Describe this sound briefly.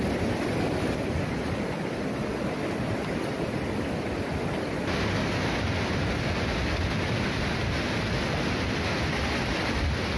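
Shallow surf washing steadily onto a flat beach, with wind rumbling on the microphone.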